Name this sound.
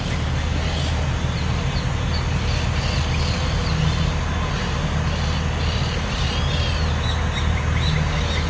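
birds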